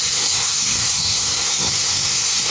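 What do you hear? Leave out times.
Cheese vegetable rolls deep-frying in hot oil in a pan, a steady sizzle with scattered small pops. A few sharp knocks come from a metal spatula against the pan as the rolls are turned.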